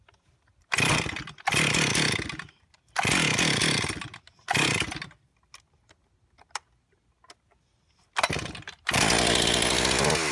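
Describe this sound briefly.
Stihl MS 362 two-stroke chainsaw being started.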